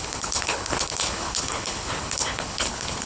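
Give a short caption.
Wood campfire crackling, with irregular sharp pops and snaps.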